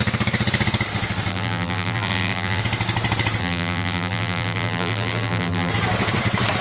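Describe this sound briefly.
Honda utility ATV engine running at low, steady revs as the quad crawls over a rocky trail.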